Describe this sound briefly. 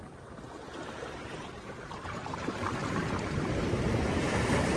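Small waves breaking and washing up onto a sandy beach.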